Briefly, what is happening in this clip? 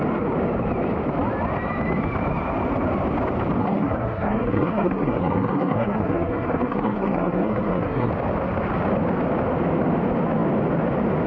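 Inflatable tube sliding fast down a long plastic-mat slide: a steady rushing rumble of the tube over the mats, mixed with wind on the microphone.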